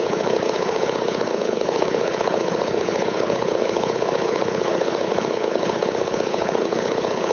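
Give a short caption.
RCGF 15cc two-stroke gasoline model-airplane engine running loud and steady on the ground, turning a three-blade 12x8 prop through a wrap-around Pitts muffler. It is being broken in at the low recommended speed of about 2500 rpm.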